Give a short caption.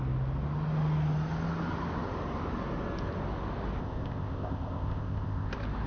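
Road traffic: vehicle engines running and passing close by, with a steady rumble.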